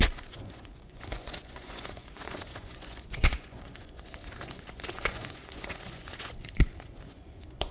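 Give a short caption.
Hands crushing and crumbling blocks of reformed gym chalk: dry crunching and crackling with sharp snaps as chunks break, and softer powdery crumbling between.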